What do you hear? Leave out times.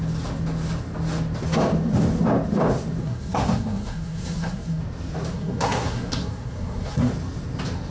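Bakery kitchen work.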